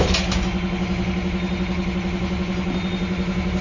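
A steady, low mechanical drone like an idling engine runs throughout. In the first half-second there is a brief clatter and rustle as plastic-wrapped accessories are handled inside a stainless-steel drum.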